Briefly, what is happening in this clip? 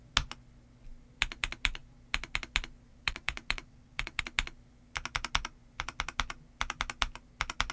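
Stock Keychron V3 Max mechanical keyboard with Gateron Jupiter Banana tactile switches and double-shot OSA-profile keycaps.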